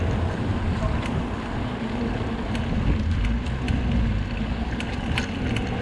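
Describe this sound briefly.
Wind rumbling on the microphone of a camera riding on a moving bicycle, with tyre and street noise underneath.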